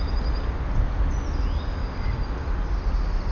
Walter-Friedrich-Straße, Berlin-Buch - river panke, morning ambience
morning ambience near river Panke (inaudible), see
(Sony PCM D50, DPA4060)